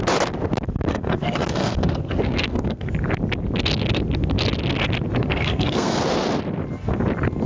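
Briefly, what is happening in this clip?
Strong wind blowing across the microphone: a loud, continuous rumble with uneven gusts of hiss surging over it.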